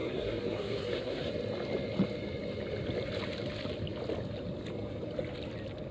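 Kayak paddle strokes, the blade dipping and splashing on alternate sides with water dripping off it, over a steady low rumble.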